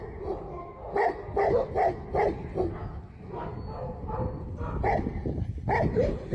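Tibetan mastiff barking: a run of about six barks, a pause of about two seconds, then four more barks close together near the end.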